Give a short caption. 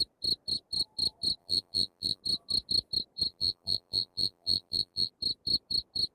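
Black field cricket calling.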